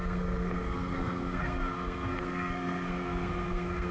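Boat motor running steadily with an even hum.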